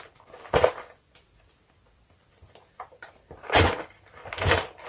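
Cardboard box being handled and its lid flap pulled open: scraping and rustling of card, with a brief pause in the middle and the loudest scrape about three and a half seconds in as the flap comes open.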